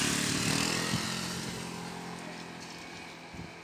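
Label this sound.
motorcycle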